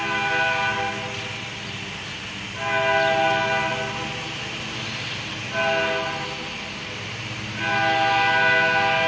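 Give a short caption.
Air horn of the approaching Louisiana & Delta Railroad diesel locomotive 1504 sounding the grade-crossing signal: long, long, short, long.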